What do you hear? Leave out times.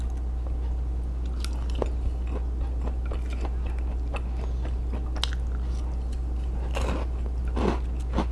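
A person chewing and biting food close to the microphone, with scattered short crunches and clicks.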